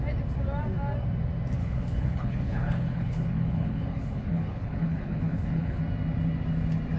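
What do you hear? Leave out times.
VDL SB200 single-deck bus heard from inside the passenger saloon while under way.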